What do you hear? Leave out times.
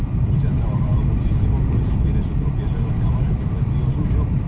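Car cabin noise while driving downhill: a steady low rumble of engine and tyres on the road.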